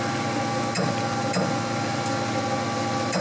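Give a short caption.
A CNC router's Z axis being jogged down one small step at a time, with a short click at each step. There are about eight clicks at irregular intervals over a steady hum.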